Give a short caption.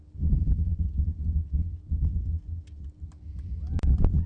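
Wind buffeting the microphone: an uneven, gusting low rumble with scattered thumps.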